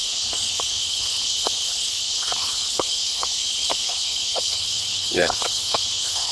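Steady high insect chorus, with about half a dozen light sharp clicks as the sliding wooden panels of a hand-carved puzzle box are worked open.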